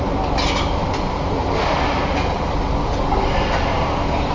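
Workshop din: a steady low rumble with a faint hum, broken by several short bursts of hiss in the first two seconds.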